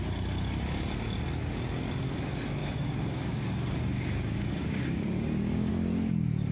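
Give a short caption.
Road traffic crossing a railway level crossing: motorcycle and car engines passing continuously.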